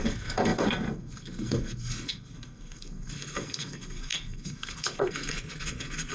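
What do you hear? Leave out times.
Rebuilt carburetor and its metal mounting hardware clinking and knocking as it is set back onto the engine and its nuts are run down by hand, with light handling rustle.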